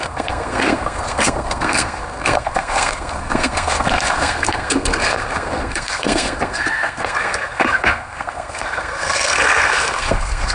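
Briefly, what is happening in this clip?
Boxing-glove punches in a sparring round: an irregular run of short, dull slaps as padded gloves land on gloves and body, with faint voices in the background.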